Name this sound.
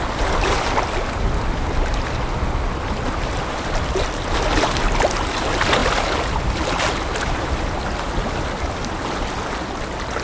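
ship wake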